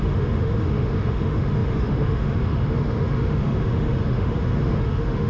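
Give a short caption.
Steady cabin noise in an Airbus A220 descending on approach: the rush of airflow over the fuselage and the hum of its Pratt & Whitney PW1500G geared turbofan engines, with a faint steady whine above it.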